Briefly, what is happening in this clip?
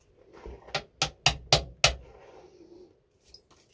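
Small hard parts being handled on a workbench: scattered light clicks and scrapes.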